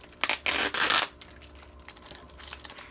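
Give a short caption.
Plastic packaging bags and a paper sleeve crinkling and rustling as an action figure's cape and accessories are unwrapped by hand.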